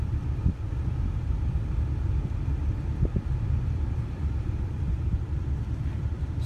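Steady low rumble of a car, heard from inside its cabin as it moves slowly, with a brief hiss at the very end.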